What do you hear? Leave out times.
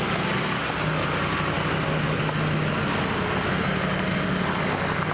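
A Chevrolet Silverado 2500HD's Duramax diesel V8 running as the truck creeps along at low speed, with a steady exhaust drone.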